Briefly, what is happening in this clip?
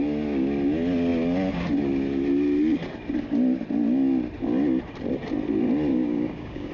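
Off-road dirt bike engine revving up and down as the rider works the throttle over the trail, its pitch rising and falling over and over, with short let-offs several times.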